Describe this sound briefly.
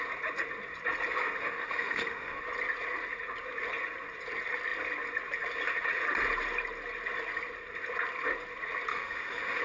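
Pool water lapping and splashing right at a half-submerged camera, with whitewater kayaks being capsized and rolled up close by. Scattered sharp splashes and knocks stand out from the steady water noise.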